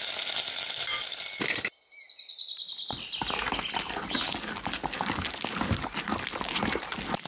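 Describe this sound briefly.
Small miniature-cooking sounds.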